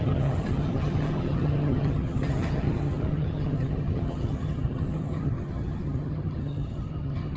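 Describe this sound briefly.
New York City subway 4 train pulling out of the station and drawing away into the tunnel: low rumble, motor hum and wheel clatter that slowly fade as it goes.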